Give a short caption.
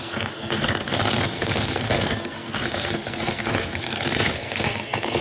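Vacuum cleaner running with its nozzle in a heap of confetti, sequins and glitter on carpet, the pieces crackling and rattling as they are sucked up, over a steady motor hum.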